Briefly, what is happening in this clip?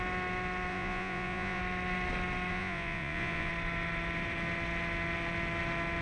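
Motor and propeller of a radio-controlled FPV airplane in flight, heard from its onboard camera: a steady high hum.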